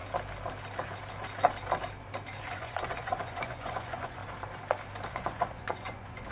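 Wire whisk beating a thick mayonnaise-and-cream dressing in a glass bowl, its wires ticking and tapping against the glass several times a second, over a steady low hum.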